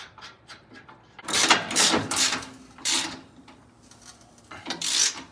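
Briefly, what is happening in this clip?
Hand ratchet wrench clicking in repeated quick bursts with short pauses, as the bolts holding a truck's transmission crossmember are run down.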